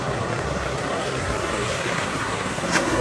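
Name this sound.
ambient noise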